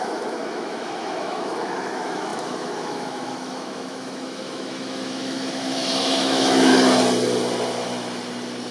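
A motor engine passing by, growing louder to a peak about seven seconds in and then fading, over a steady background rumble.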